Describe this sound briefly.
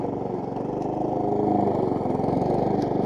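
Briggs & Stratton petrol engine of a push rotary lawn mower running steadily while mowing grass.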